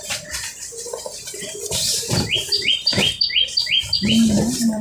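A bird calling a quick run of about six falling chirps, about three a second, over a couple of light knocks. Near the end a steady low hum begins.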